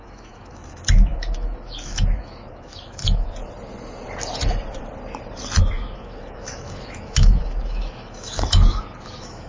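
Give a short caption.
Carving knife slicing into a wooden dowel: a dozen or so irregular short snaps and clicks as the blade cuts and pops off chips, some with a low thud.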